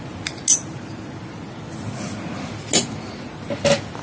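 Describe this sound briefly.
Scattered sharp metallic clicks and taps from handling the small steel parts of a disassembled Maxace Neptune knife, about a dozen at uneven intervals.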